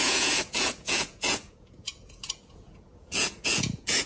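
Aerosol spray-paint can hissing in bursts as the nozzle is pressed: one longer spray at the start, a few quick short ones after it, then more short sprays near the end.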